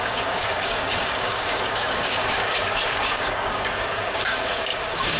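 Wire whisk stirring a thick milk-based sauce in a stainless steel saucepan: a faint steady swishing with light ticks of the wires against the pot, and a slightly louder click near the end.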